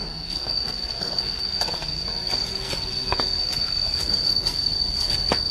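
Insects droning with one steady, unbroken high-pitched tone, with scattered light clicks and knocks.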